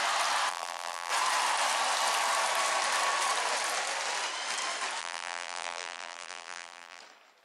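A large audience applauding, a dense steady clapping that fades away over the last few seconds.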